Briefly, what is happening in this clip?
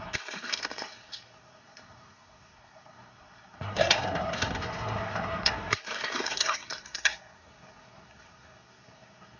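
Glass bottles breaking, with crunching and clinking of glass shards.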